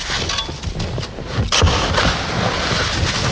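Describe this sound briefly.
Experimental sound-art noise: a crackling, rustling texture with sharp knocks.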